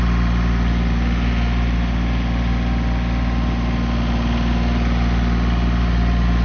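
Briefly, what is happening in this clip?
Yanmar YT235 compact tractor's three-cylinder diesel engine running steadily at low speed as the tractor drives slowly around.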